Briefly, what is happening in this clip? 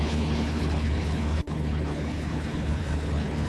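Steady drone of a Cessna 172's piston engine and propeller heard inside the cabin in level flight.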